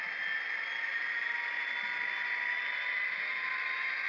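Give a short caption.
Model GP35 locomotive's sound decoder playing a turbocharged EMD diesel at notch 8, full throttle.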